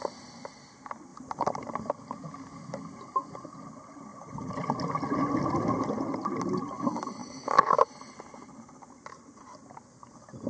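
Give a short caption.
A diver breathing through a scuba regulator underwater.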